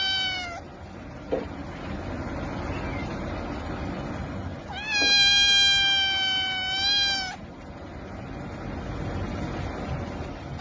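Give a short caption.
Kittens meowing over and over.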